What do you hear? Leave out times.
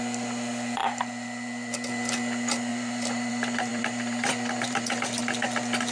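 JUKI industrial sewing machine.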